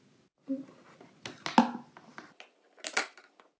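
Thin plastic container lid being handled and worked, giving a few sharp plastic clicks and crackles, the loudest near the middle and about three seconds in.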